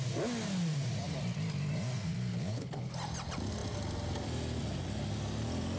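Motorcycle engines revving up and down as two adventure bikes pull away on a dirt track, the pitch rising and falling repeatedly.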